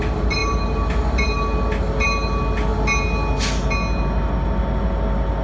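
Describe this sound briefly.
Passenger diesel locomotive (EMD F59PHI) rumbling in as it pulls slowly into a station.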